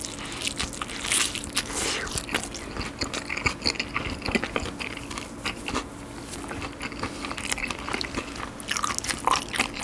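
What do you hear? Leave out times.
Close-miked biting, crunching and chewing of sauce-coated Korean fried chicken: a dense run of crackles from the batter, in uneven clusters.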